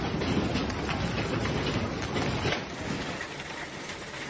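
Heavy hail and rain falling, with wind buffeting the microphone as a low rumble. About three seconds in the sound changes to a lighter, steadier hiss of rain and hail with a few sharp ticks.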